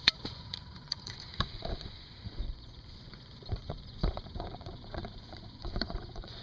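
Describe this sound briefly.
Handling noise from a handheld camera being moved: irregular knocks, rustles and low thumps.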